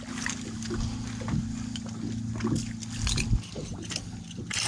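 A boat's motor running with a steady low hum, with a few faint knocks. A sudden loud rush of noise breaks in near the end.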